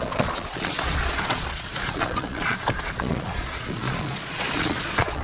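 Scattered light knocks and rustling of gear being handled and footsteps on a portage trail, over a low wind rumble on the microphone.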